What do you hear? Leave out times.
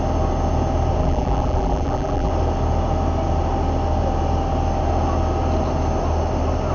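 River tourist boat under way: its engine drones steadily with a strong low hum and a few steady higher tones, over the rush of churning water along the hull.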